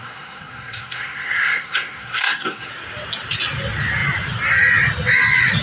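Crows cawing: a few short harsh calls, the loudest two close together near the end, with scattered light clicks and knocks in between.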